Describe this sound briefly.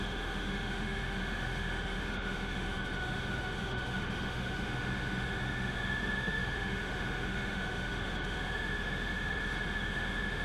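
Steady in-cabin drone of a Eurocopter EC120 Colibri helicopter in flight, with its Turbomeca Arrius 2F turboshaft and rotors running evenly and a steady high whine over the low hum.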